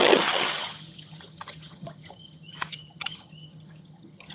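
Cast net splashing down onto the water, a loud rushing splash that fades within the first second. Small drips and knocks follow as the net's rope is hauled in, with a few short bird chirps in the middle.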